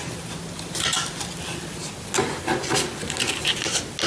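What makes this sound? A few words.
hand handling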